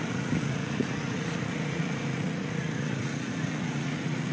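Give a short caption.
An engine running steadily at an even pace.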